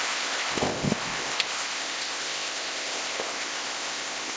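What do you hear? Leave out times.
Steady rain falling on the paved plaza and the awning overhead, an even hiss.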